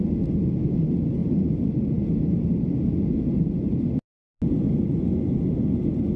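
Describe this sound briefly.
Steady engine and airflow noise of a jet airliner in flight, heard from inside the passenger cabin.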